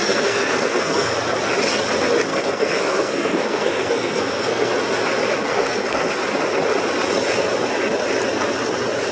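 Steady rushing of wind over the microphone and tyre noise from riding fast on a dirt trail, mixed with the running of a coal train alongside.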